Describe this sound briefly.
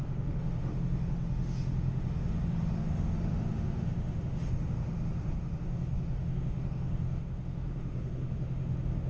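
Pickup truck driving, heard from inside the cab: a steady low engine and road rumble.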